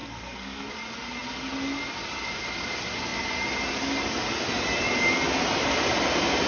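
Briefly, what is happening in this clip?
Large 3D-printed electric ducted fan spinning up on 48 volts: a rising whine over a growing rush of air.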